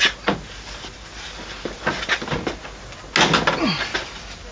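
Plastic radiator grille of an Isuzu D-Max being worked loose by hand: a series of clicks and short creaks as the plastic flexes and its locating lugs unclip, with the loudest sharp snap about three seconds in.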